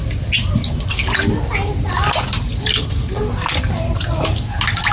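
Hands washing a whole fish in a steel bowl of water: faint sloshing and small splashes, with a few sharper splashes in the first half.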